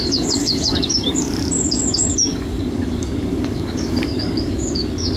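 Small bird singing a quick series of high chirping notes, over a steady low background rush.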